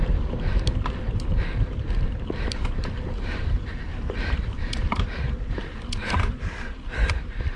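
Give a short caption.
Wind buffeting the microphone and tyre rumble of a mountain bike ridden on a trail, with scattered sharp clicks and rattles from the bike.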